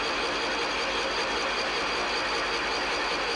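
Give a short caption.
Milling machine fly cutter taking a surfacing cut across the cast-iron vice ways of a power hacksaw body.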